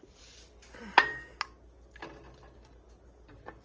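Glass canning jars clinking against a metal water bath canner and its rack as they are set in with a jar lifter: one sharp, ringing clink about a second in, a second clink just after, then a couple of softer knocks.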